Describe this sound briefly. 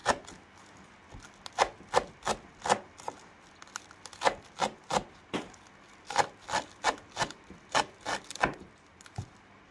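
Kitchen knife chopping green onions on a wooden cutting board.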